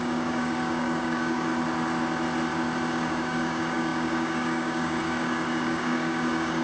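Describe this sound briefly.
Snap-on VR-300 valve grinder running steadily with a hum of several steady tones.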